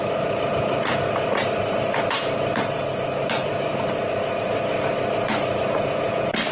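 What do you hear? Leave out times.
Irregular light knocks, clicks and scrapes of hand work on wooden pieces.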